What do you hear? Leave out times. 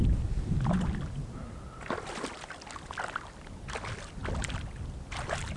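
Irregular water splashing in a shallow lake edge as a hooked grayling thrashes at the surface and is brought in.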